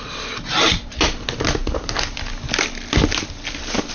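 Hands working at a sealed trading-card box: plastic wrap rasping and crinkling as it is rubbed and torn, cardboard scraping, and one sharp knock a little after three seconds in.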